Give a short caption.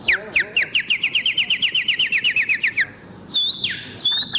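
A man imitating birdsong by whistling through his fingers: a few rising chirps.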